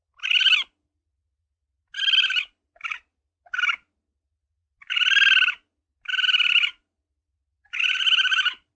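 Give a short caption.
Raccoon calling.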